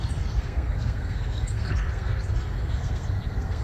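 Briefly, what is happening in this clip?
Eurasian tree sparrows chirping faintly now and then, short scattered calls over a steady low rumble.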